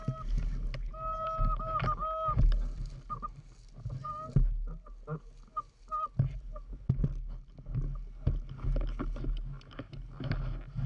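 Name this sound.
vehicle engine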